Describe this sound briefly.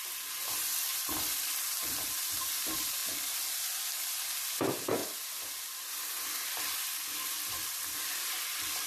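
Diced onion and red bell pepper frying in a little oil: a steady sizzle.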